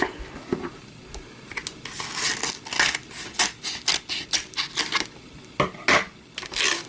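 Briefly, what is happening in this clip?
Taped cardboard mailer being torn and pried open by hand.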